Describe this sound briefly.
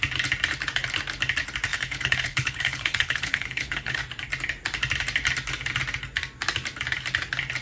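Steady fast typing on a Corne split keyboard with Boba U4T tactile switches lubed with Tribosys 3203, blank SA keycaps, a PETG plate and an acrylic gasket case.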